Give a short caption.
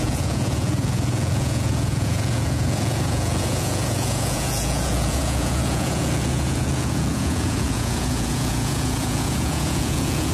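Steady engine noise from road traffic, with a constant low hum and a dense rushing haze, heard from a moving vehicle following close behind a coach bus.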